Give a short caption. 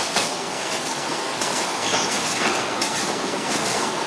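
Automated stick ice cream production line running: a steady mechanical clatter of conveyor and carriers.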